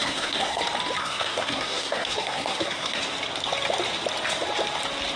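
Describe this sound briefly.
Rain water splashing and dribbling into plastic buckets.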